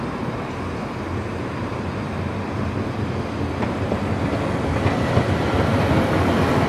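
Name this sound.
tram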